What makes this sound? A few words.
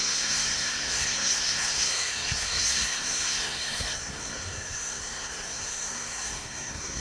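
frying oil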